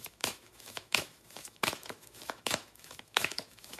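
Large oracle cards being handled and shuffled by hand: a quick run of crisp slaps and rustles, about two or three a second.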